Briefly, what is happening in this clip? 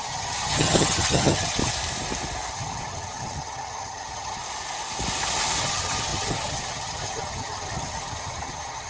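Steady rushing water from a small waterfall coming down hard.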